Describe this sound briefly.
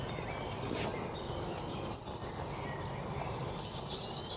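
Wild birds singing: scattered faint high chirps.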